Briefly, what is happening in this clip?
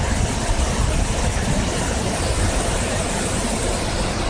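Berdan River waterfall and rapids rushing, a loud, steady wash of white-water noise with a deep rumble underneath.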